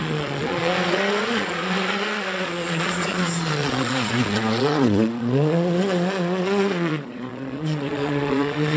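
Hyundai i20 rally car's engine revving hard on a special stage. The pitch drops sharply about four to five seconds in and again about seven seconds in, then climbs each time as it accelerates away.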